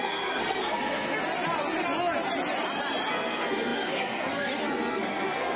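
Large crowd of people talking and calling out at once, an even babble of many overlapping voices.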